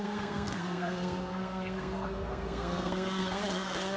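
BTCC touring car engines running hard as the cars pass the corner, a steady engine note held at nearly constant pitch that dips slightly about a second in.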